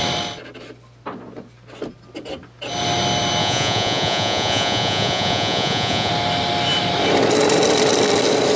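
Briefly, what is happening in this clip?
Table saw running while a laminated wooden wheel is turned on its shaft against the blade, trimming the rim true and parallel to the shaft.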